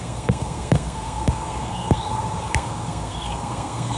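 Five light, sharp taps at irregular spacing, the loudest about a second in: a makeup applicator patting against the camera as powder is pressed onto the viewer's face.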